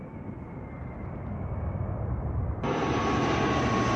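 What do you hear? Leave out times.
Airliner engines passing close by.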